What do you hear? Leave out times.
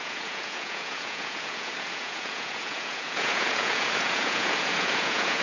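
Heavy rain pouring onto a street, a steady hiss of downpour.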